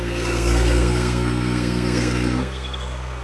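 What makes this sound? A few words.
diesel engine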